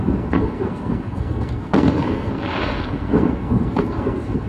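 Aerial fireworks shells bursting: a sharp bang about half a second in and a louder one about two seconds in, followed by lighter pops.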